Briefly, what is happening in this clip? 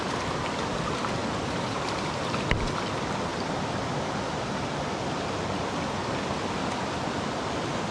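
Fast river current rushing steadily around the wading angler.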